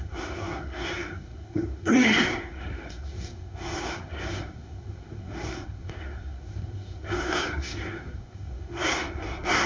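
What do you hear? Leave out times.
A man breathing hard in quick, even breaths while straining through bicep curls.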